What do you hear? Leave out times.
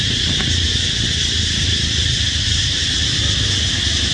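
Steady, unbroken high-pitched drone of an insect chorus in the forest canopy, with a low rumble underneath.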